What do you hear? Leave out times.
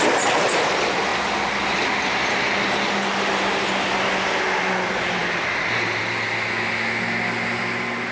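Train running, heard from aboard: a steady rumble with a low hum.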